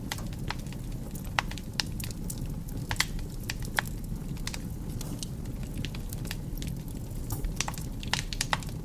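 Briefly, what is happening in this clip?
Wood fire burning in a fireplace: a steady low rush of flame under frequent irregular sharp crackles and pops from the burning logs.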